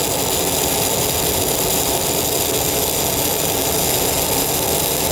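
Stick-welding arc of a 1/8-inch 6010 electrode burning at about 90 amps in a vertical-down straight drag on 10-gauge steel plate, held at a short arc length: a steady, dense crackle with no break.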